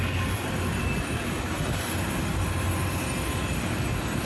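Aircraft engine noise: a steady, even rumble with no breaks.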